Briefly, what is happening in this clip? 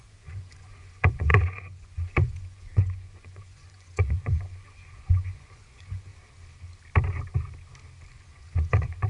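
Kayak paddling.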